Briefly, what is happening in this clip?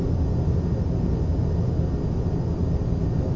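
Steady low rumble with a hiss over it, unchanging throughout, and a faint high whine that slowly glides down in pitch.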